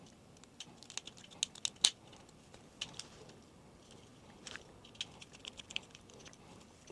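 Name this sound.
screwdriver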